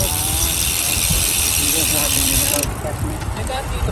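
Bicycle rear hub freewheel buzzing while the rider coasts, cutting off suddenly about three seconds in, over a low rumble of wind on the microphone.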